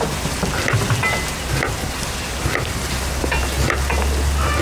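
A spoon stirring rice and cooked beans in a pot, knocking against the side of the pot about once a second, over a faint steady sizzle.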